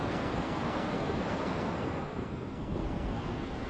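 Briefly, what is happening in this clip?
Ocean surf washing and breaking in the shallows, a steady loud rush with wind buffeting the microphone.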